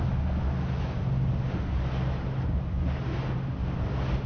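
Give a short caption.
Motorboat under way: a steady engine drone with wind buffeting the microphone and water rushing past the hull.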